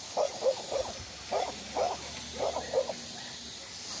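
Dog barking repeatedly: about six short barks, mostly in pairs, over a steady hiss.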